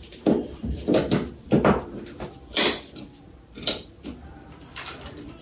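About six short knocks and clicks from things being handled on a bathroom counter, the sharpest about three seconds in.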